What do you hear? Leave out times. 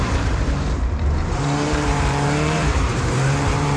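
Arctic Cat snowmobile engine running under way, its pitch rising and falling repeatedly as the throttle is opened and eased, over a steady rushing noise.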